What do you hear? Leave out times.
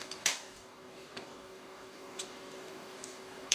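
Salt and pepper being shaken and ground over a glass bowl of diced potatoes.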